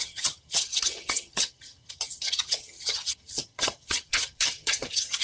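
A deck of tarot cards being shuffled by hand: a quick, irregular run of card slaps and flicks, several a second, while a card is sought to clarify the reading.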